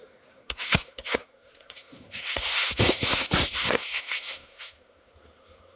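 Handling noise from a phone held in the hand: a few sharp knocks about half a second in, then a couple of seconds of rustling and crackling with clicks as fingers rub over the phone near its microphone. It stops about four and a half seconds in.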